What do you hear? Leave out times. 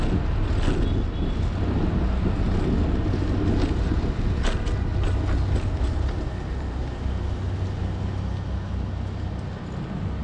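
Wind rushing over a bike-mounted action camera's microphone and road rumble from a bicycle riding along city streets.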